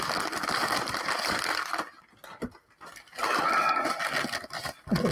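Packing wrap crinkling and rustling as it is pulled off a wrapped ceramic piece, in two spells with a pause of about a second between them.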